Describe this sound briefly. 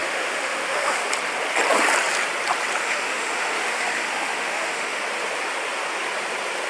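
Shallow rocky river water flowing over stones and boulders: a steady, even rushing.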